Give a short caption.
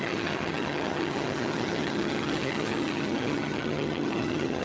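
Norfolk Southern freight train passing: loud, steady rumble and clatter of railroad cars rolling over the rails for the whole stretch.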